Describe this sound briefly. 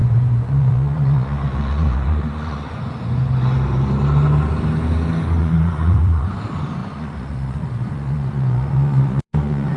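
Road traffic: trucks and cars passing, with the low hum of heavy engines rising and falling as they pull through.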